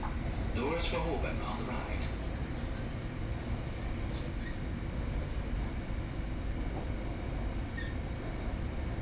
Shanghai, China - Line10 (Shanghai Metro)
Line10 (Shanghai Metro), from Wujiaochang Station to North Sichuan Road station, Binaural recording, Zoom H6+ Soundman OKM II
21 November 2013